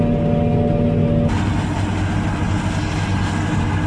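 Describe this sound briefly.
Claas Jaguar 870 forage harvester heard from inside its cab: a steady engine and driveline hum with several held tones.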